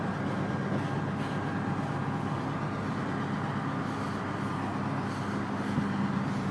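Diesel engines of truck-mounted mobile cranes running at a steady drone as the cranes hold and lower a boat hull slung beneath them.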